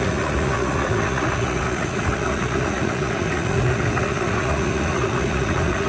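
Steady low rumble of a gas stove burner under a pot of vegetables at the boil.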